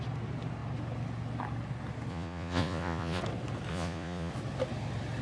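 Vehicle engine running at idle, a steady low hum, with a few brief clicks and knocks around the middle.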